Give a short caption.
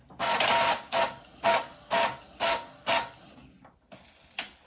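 Epson EcoTank ET-3850 inkjet printer running an automatic two-sided print job. It makes whirring mechanical passes that start and stop.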